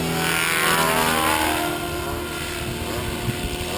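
Goblin 700 electric RC helicopter flying overhead: a steady drone of the main rotor and drive. From about half a second in, a brighter whooshing sound rises and its pitch spreads and shifts for a second or so as the helicopter manoeuvres.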